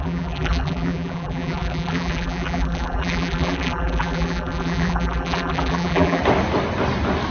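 Hot oil sizzling and crackling in a giant pilaf kazan as pieces of raw meat and fat are dropped in, over a steady low hum. The crackling swells about six seconds in.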